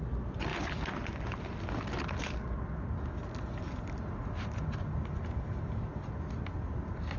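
Hands working dry potting soil into small plastic nursery pots around succulent cuttings: scattered small clicks and crumbly crackling, with a cluster of louder rustles between about a half and two seconds in, over a steady low rumble.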